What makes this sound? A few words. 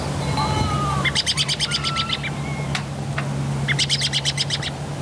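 budgerigar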